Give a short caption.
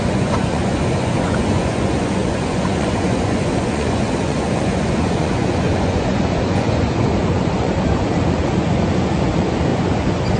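River water rushing over rocks.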